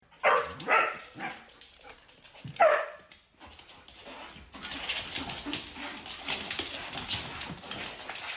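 A dog barks several times, the last bark falling in pitch. Then comes a busy scuffling and rustling of a golden retriever and a husky tussling.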